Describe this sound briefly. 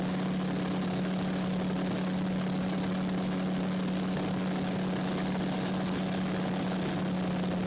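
Gyrocopter in flight.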